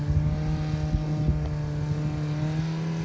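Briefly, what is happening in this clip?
Fiat Uno's engine revving hard as the car drives through deep sand.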